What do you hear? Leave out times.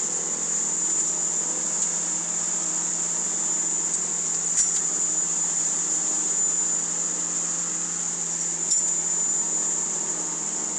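Toyota MR2 Spyder's 1.8-litre four-cylinder engine heard from inside the cabin, running under load as the car accelerates.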